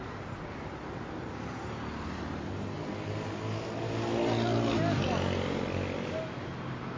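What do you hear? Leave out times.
City street traffic: car and motor scooter engines running and passing at road speed.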